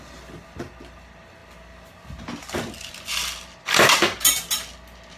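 A quick run of five or six loud, sharp clacks from a toy submachine gun, lasting under a second, about four seconds in, with a short hiss just before.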